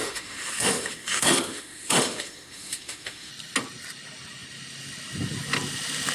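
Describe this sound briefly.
Hammer blows on the steel rim of a jacked-up tractor rear wheel during tyre puncture work, sharp metallic clinks.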